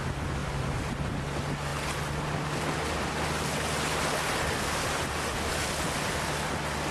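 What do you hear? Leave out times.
Wind of 25–30 knots buffeting the microphone over rough, breaking chop, with a steady low engine hum underneath.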